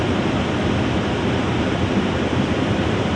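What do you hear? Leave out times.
Fast mountain river rushing over rocks.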